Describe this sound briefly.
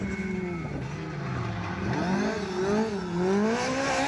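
Rally car's four-cylinder engine revving hard.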